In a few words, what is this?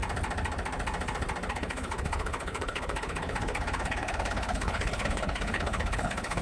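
tractor engine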